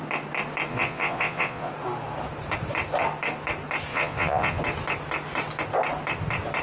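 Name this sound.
hammer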